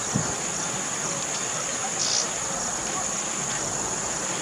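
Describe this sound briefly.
Steady high-pitched insect drone.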